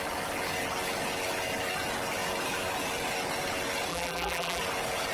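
Honda CBR motorcycle engine running flat out in sixth gear near top speed, a loud steady note that barely changes in pitch over a rushing hiss.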